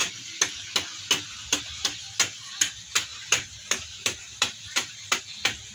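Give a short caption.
Outdoor background with a few bird chirps over a steady high hiss.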